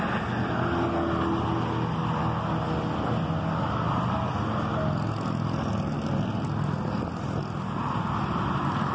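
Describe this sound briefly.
Road traffic on a multi-lane road: cars passing one after another, a steady rush of engines and tyres.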